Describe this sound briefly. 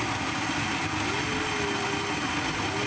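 Electric food processor switched on and running steadily, its blade chopping raw cauliflower florets into rice-sized grains.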